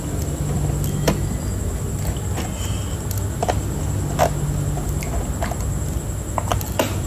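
A handful of small, sharp clicks and taps as a screwdriver and loose metal screws knock against a laptop's plastic base cover and the work surface; the sharpest comes a little before the end. A steady low hum runs underneath.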